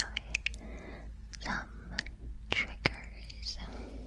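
Soft whispering broken by several sharp clicks.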